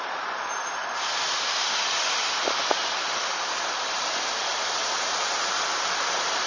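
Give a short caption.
TEP70 diesel locomotive hauling a passenger train as it approaches.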